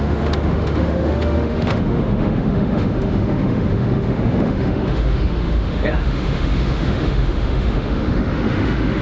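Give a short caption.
Japanese mini truck heard from inside the cab while driving.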